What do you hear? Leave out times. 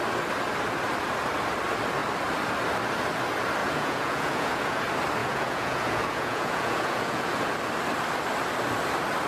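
Lionel electric toy trains running on three-rail tubular metal track, a steady whir of wheels and motors as the cars pass close by.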